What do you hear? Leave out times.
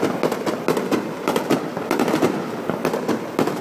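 Aerial fireworks display: a continuous run of shell bursts and crackling reports, many sharp bangs over a steady noisy rumble.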